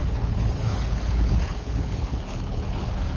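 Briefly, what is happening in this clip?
Steady low rumble of a boat's engine mixed with wind buffeting the microphone.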